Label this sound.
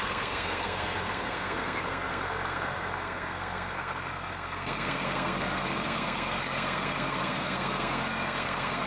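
tractor engine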